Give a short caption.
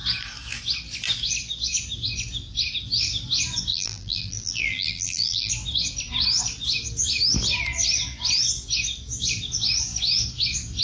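Many small birds chirping in a dense, continuous chorus of rapid high chirps.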